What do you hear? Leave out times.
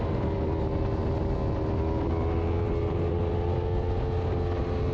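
Sport motorcycle engine running at a steady cruising speed, heard from on the bike.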